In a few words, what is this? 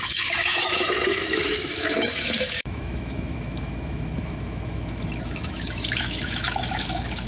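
liquid pouring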